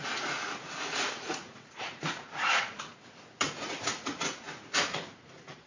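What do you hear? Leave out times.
Packing tape being picked at, slit and torn off a cardboard box: short scratches and taps on the cardboard with a few longer rasping tears of tape.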